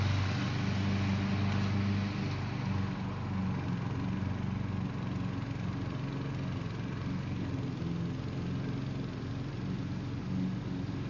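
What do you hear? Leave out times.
Neighbours' lawn mower engines running steadily at a distance, their hum shifting in pitch now and then.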